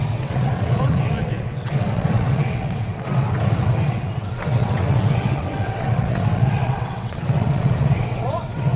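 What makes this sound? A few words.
crowd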